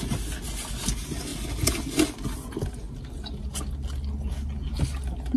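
A person chewing Chinese takeout food close to the microphone: irregular, scattered mouth clicks and smacks over a low steady hum.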